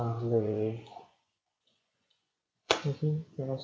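A man's voice: a drawn-out vocal sound held for about a second, then, after a pause, a few quick words.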